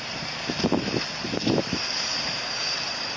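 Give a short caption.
Wind buffeting the microphone in repeated short gusts.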